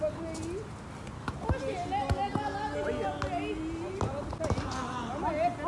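A football being kicked on grass: several sharp thuds of foot striking ball, the loudest about a second and a half and about four seconds in. Players' voices call out in the background.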